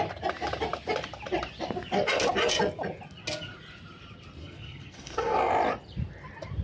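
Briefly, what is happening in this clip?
A flock of hens and roosters clucking, with many short sharp clicks scattered through.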